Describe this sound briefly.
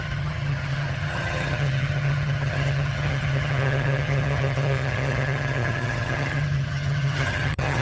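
Heavy diesel engines of a bulldozer and an excavator running steadily under working load. The low engine note shifts a few times as the load changes.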